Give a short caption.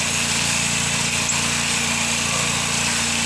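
Pressure washer's engine running at a steady speed, with a steady hiss as the wand sprays the house siding.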